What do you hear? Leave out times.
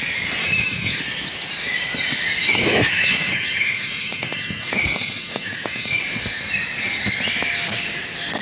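Dawn chorus of many songbirds singing at once, overlapping high chirps, whistles and trills over a steady hiss.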